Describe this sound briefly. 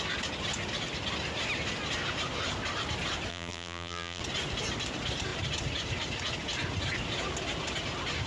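Birds calling and chirping without a break, a busy chatter of short high calls.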